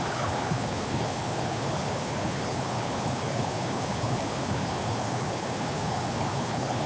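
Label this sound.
river rapids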